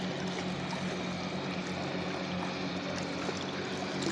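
Small waves lapping and trickling against a camera held at the sea surface, a steady watery hiss, over a steady low drone.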